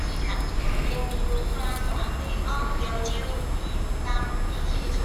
新烏日車站, 烏日區三和里 - At the station platform
At the station platform, Birds call, Station Message Broadcast, The train arrives